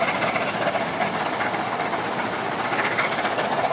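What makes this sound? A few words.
steam train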